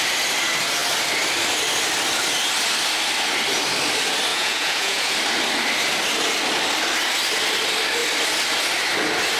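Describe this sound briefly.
Several radio-controlled off-road trucks racing together: a steady hiss and whine of their motors, with faint whines rising and falling in pitch.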